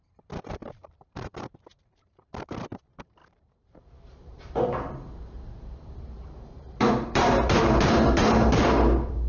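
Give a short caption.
Hammer nailing plastic electrical boxes, which come with their nails already set, onto wooden wall studs. It comes in repeated runs of quick blows.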